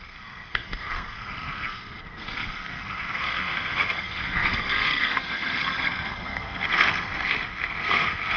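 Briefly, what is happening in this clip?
Snowboard sliding down a groomed slope, heard through a helmet-mounted camera: a continuous scraping hiss of the board on snow mixed with wind on the microphone, swelling louder several times.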